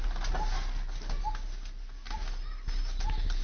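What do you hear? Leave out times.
Scattered clicks and rustling as the weeder's parts and packing are handled, with a few brief bird chirps behind them.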